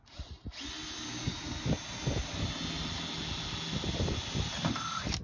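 A 20V cordless drill with a twist bit running steadily as it drills a small pilot hole into a boat's gunwale, a constant whine with the bit's cutting noise. It starts about half a second in and stops abruptly about a second before the end.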